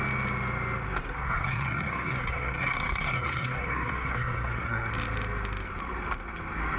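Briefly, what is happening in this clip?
Motorcycle engine running under way, with wind rushing over the microphone.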